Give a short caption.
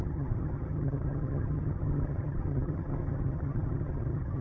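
Car engine and road noise from inside a moving car: a steady low rumble.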